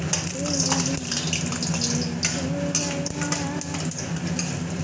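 Fuchka (puri) dough discs sizzling as they fry in hot oil in an iron kadai, a steel ladle stirring them and clicking against the pan, over the steady hum of a kitchen chimney exhaust fan.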